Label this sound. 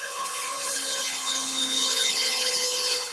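power tool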